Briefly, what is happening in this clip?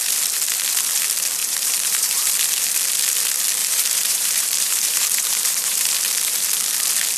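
Steady, even high hiss with no distinct events, over a faint low hum.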